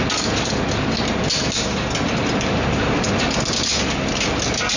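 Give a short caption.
Metal kitchen shears snipping and cracking the edges of oyster shells: irregular sharp clicks and crunches, with chips of shell clinking into a stainless-steel sink.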